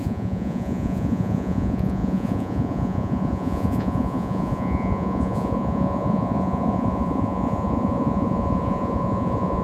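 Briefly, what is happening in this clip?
Waratah A set electric train pulling away, its Hitachi IGBT-VVVF traction inverters and motors giving a whine that climbs slowly in pitch over a steady low rumble as the train gathers speed.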